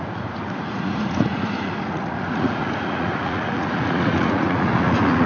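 A passing vehicle's engine noise growing steadily louder, with no clear tone.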